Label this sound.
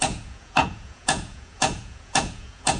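hammering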